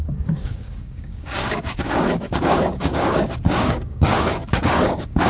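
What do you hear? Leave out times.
Fingers scratching and rubbing across the surface of a cutting board.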